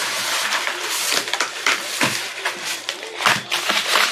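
Stiff paper envelopes rustling and slapping onto the table as a stack of them is tossed down and shuffled by hand. There are several sharp slaps over a rustling noise.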